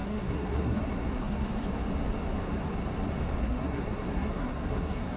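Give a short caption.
Steady flight-deck noise of an Airbus A340-600 in flight: an even, deep rumble with a hiss above it and a few faint steady hums.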